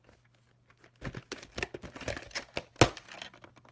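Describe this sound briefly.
Plastic clamshell VHS cases and cassettes being handled.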